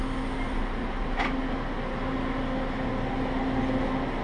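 Steady hum and rumble inside a crowded light-rail train car, with one short sharp click about one and a half seconds in.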